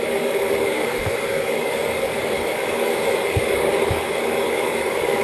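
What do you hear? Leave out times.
Jump aircraft's propeller engine running hard during its ground roll, heard through the open door.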